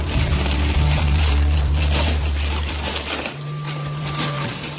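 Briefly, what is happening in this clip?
Packaging crinkling and rustling as it is handled, with irregular crackles throughout.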